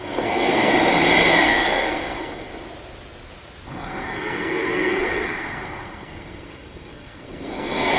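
A woman's slow, audible ujjayi breathing, the steady 'resonant breath' of Ashtanga practice. Three long breaths each swell and fade over two to three seconds, the third beginning near the end.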